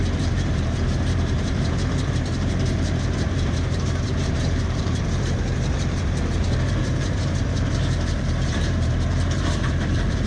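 Tractor diesel engine running steadily, driving a SIPMA PS 1312 round baler as it picks up and bales hay, heard from inside the cab: an even, unbroken low drone with machine noise above it.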